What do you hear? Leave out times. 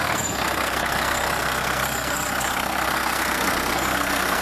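Valmet 702 tractor's diesel engine running steadily as it ploughs snow with its front loader.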